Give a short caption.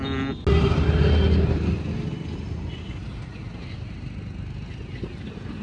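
Road traffic: engines of passing auto-rickshaws and motorcycles.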